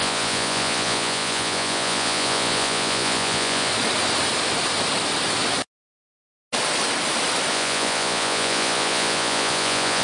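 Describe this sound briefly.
A waterfall sliding down a broad rock slab.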